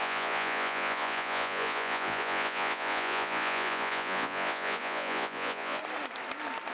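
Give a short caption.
A theatre audience applauding steadily, with voices shouting from the crowd now and then over the clapping.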